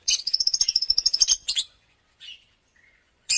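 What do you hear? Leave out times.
Rosy-faced lovebirds calling.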